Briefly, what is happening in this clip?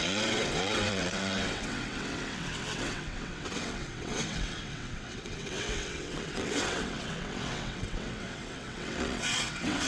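Dirt bike engine revving up and down as the bike is ridden over a rocky trail.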